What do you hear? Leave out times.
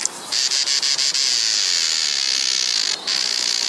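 High-pitched insect buzzing, cicada-like.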